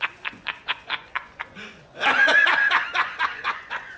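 A man laughing hard in rapid staccato bursts, about six a second, breaking into a louder, higher-pitched laugh about two seconds in before falling back to short bursts.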